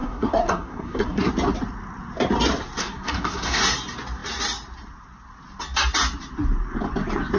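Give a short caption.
Irregular clinks, taps and scrapes of metal hand tools and lead welding sticks being handled, with a quieter pause shortly before the last burst.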